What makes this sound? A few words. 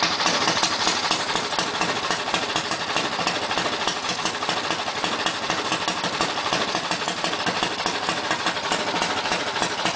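kart engine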